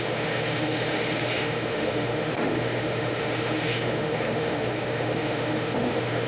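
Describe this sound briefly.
Food cooking on a stovetop: a steady low sizzle.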